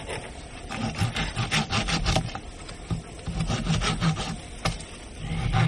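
Hand saw cutting through olive wood in repeated rasping strokes, in short runs with pauses between them, while an olive tree is being pruned.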